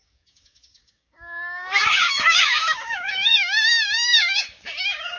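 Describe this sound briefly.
A cat yowling.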